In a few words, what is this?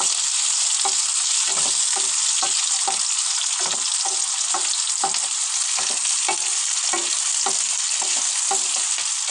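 frying onions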